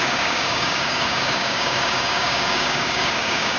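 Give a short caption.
Heavy diesel truck engines idling steadily, a loud even engine sound that holds unchanged throughout.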